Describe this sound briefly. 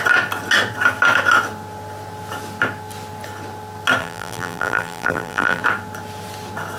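Puzzle picture cubes clacking against each other and the wooden tabletop as they are handled and set in place: irregular knocks.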